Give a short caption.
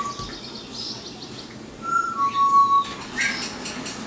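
High thin whines and chirps from an animal at play: several short whines.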